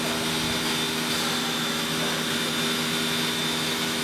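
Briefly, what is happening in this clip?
CNC wood router machining a wooden panel: a steady, loud mix of spindle whine and cutting noise over a constant machine hum.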